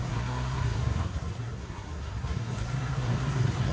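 A motor vehicle engine running close by, a loud low rumble that dips about halfway through and then swells again.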